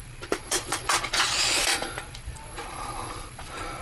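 A few light clicks and knocks, about five in the first two seconds, from handling an AR-15 lower receiver and a polymer A2 stock while readying the stock to slide onto the buffer tube.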